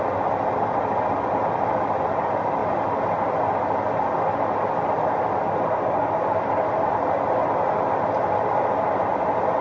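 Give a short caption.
Maytag Neptune front-loading washers running a spin cycle, a steady, loud mechanical whir with no change in pitch or level.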